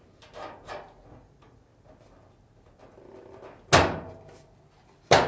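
Sheet-metal upper frame plate of a Samsung dryer being fitted: light scrapes and taps, then two loud metal clunks about a second and a half apart, each ringing briefly, as the plate seats into place.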